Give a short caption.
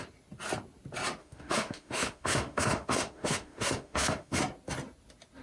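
Plastic water-filter housing being screwed onto its head by hand.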